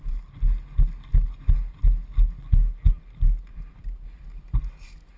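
Running footsteps on dry desert ground, heard as dull thuds through a body-worn camera at about three steps a second. They slow and stop about three and a half seconds in, and a short click follows near the end.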